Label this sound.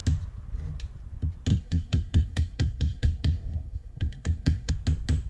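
hammer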